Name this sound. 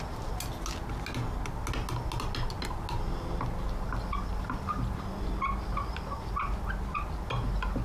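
stirring utensil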